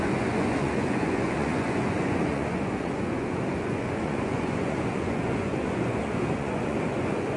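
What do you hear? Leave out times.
Floodwater pouring through the open sluice gates of a river barrage: a loud, steady rush of water.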